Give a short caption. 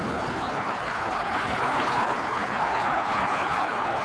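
Continuous motorway traffic noise from lorries and cars passing below: steady tyre roar and engine noise, with a few individual vehicles swelling louder as they go by.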